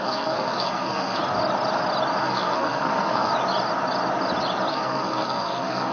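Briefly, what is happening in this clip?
Summer outdoor ambience of a steady insect chorus: a continuous high trill with many short chirps over it and a faint steady hum beneath.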